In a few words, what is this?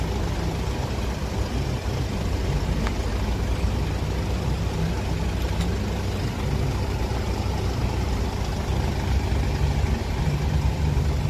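van engine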